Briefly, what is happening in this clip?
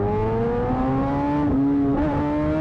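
Kawasaki ZX-10R's inline-four engine accelerating hard, heard from the rider's seat.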